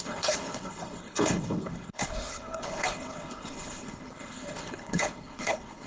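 A hand working flour in a steel bowl, with about eight sharp, irregular clicks and knocks against the metal.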